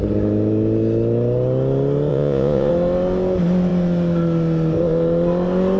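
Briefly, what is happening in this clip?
Sportbike engine pulling away from low speed.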